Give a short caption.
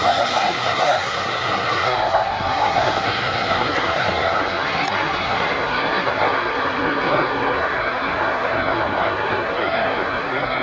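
Boeing 747 jet engines going by.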